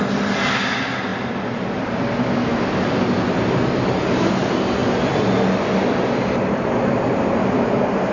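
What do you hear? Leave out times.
PATCO Speedline stainless-steel subway train pulling out of an underground station: a steady rumble of motors and wheels on the rails as the cars pass and draw away, in a reverberant station.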